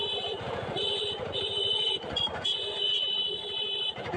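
Vehicle horn honking in a run of blasts: a long one, a few shorter ones with two quick toots in the middle, then another long blast that stops about four seconds in. Under it runs the steady rumble of road and wind noise from a two-wheeler riding through traffic.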